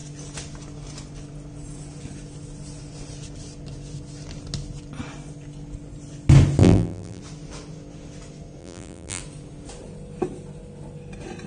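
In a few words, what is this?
kitchenware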